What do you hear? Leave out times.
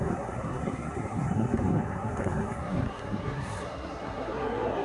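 Outdoor street background noise: a low, uneven rumble.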